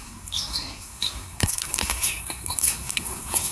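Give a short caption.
Small birds chirping.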